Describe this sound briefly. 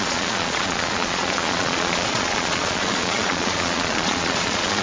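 Recorded sound of steady heavy rain: an even, unbroken hiss with no separate drops or breaks.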